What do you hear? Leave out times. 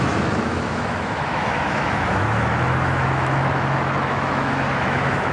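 Road traffic on a busy multi-lane road, vehicles passing steadily.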